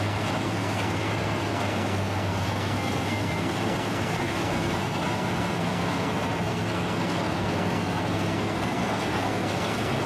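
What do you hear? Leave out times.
Lindner Urraco 95 DK mobile shredder running under load, its diesel engine holding a steady low drone. Over the drone comes the continuous clatter and rattle of scrap metal being shredded and carried off on the discharge conveyor.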